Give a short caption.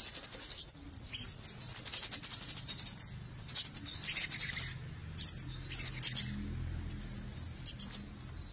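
Cit kemade calls played as a bird-trapping lure.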